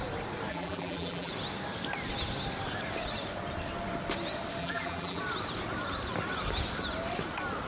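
Outdoor ambience of small birds chirping, short high arched notes repeating over and over, with a faint steady hum that fades out about two-thirds of the way through and a few sharp clicks.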